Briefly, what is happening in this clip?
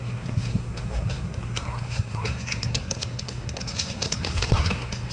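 Small white puppies moving about in a padded dog bed: many light scratches and rustles of claws and bodies on the fabric.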